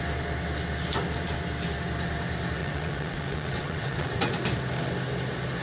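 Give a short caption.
Sheet-metal roll-forming machine running with a steady hum as a metal sheet is fed through its rollers, with a few sharp clanks from the sheet.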